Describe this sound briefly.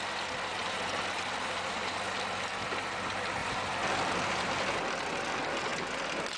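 Renault Super 5 tractor engine running steadily while driving a rotary tiller through the soil.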